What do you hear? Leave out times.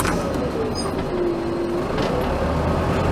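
A 1996 NovaBUS RTS transit bus heard from on board, its Detroit Diesel Series 50 engine and Allison automatic transmission running.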